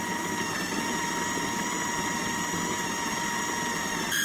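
Food processor motor running steadily, chopping soaked chickpeas with lemon juice and olive oil into a coarse mash. Near the end its whine jumps suddenly higher in pitch and gets louder.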